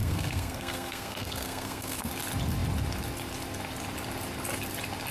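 Hot oil sizzling and crackling as bread-wrapped sausage skewers deep-fry in a pot, with a few soft low thumps.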